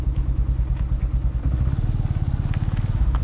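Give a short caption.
Motorcycle engine running as it is ridden with three people aboard, a rapid low pulsing with a few light rattles.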